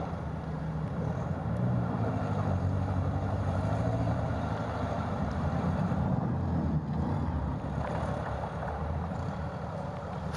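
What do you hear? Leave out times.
Off-road racing buggy's engine revving up and down as it works through slush and water.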